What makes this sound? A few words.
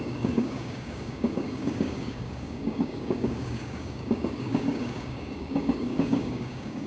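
freight train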